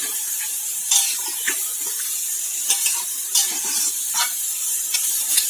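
A spatula stirring thick kosha chicken curry with potatoes in a metal pot, with intermittent scrapes and clicks against the pot. A steady sizzle comes from the simmering gravy underneath.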